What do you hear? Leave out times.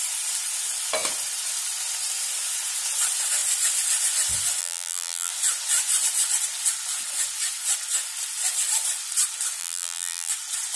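Butter sizzling in a hot frying pan as strained amaranthus leaf purée drips into it through a steel mesh sieve.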